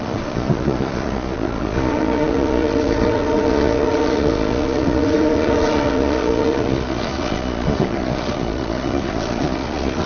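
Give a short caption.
Passenger train running at speed, heard from an open coach window: wheels clicking over the rail joints over a steady rumble.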